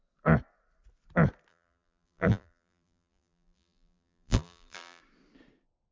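Three short grunting calls about a second apart, then a bow being shot: a sharp crack of the string's release, followed about half a second later by the thud of the arrow striking.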